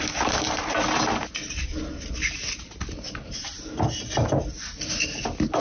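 Blocks of gym chalk crumbling and crunching between gloved hands over a wire rack, with chunks pattering onto the mesh. Dense crackling for the first second and a half, then quieter, with a few scattered crunches.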